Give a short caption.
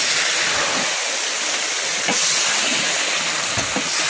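Beef and carrot strips sizzling hard in hot oil in a kazan over a fire, with a metal ladle scraping as they are stirred: the carrots frying into the zirvak for plov.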